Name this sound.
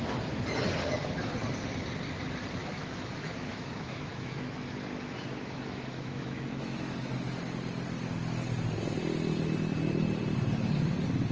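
vehicle engine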